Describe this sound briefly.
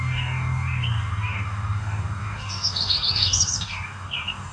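Songbirds singing, with two loud rapid warbling phrases and scattered chirps between them.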